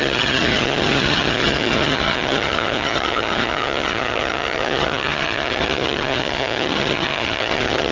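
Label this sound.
freight train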